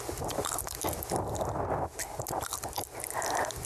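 Unintelligible whispering right up against a microphone, made up of soft breathy bursts and dense, small, wet mouth clicks and lip smacks.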